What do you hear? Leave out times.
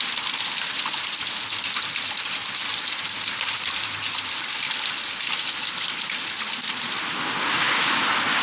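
Water running and splashing.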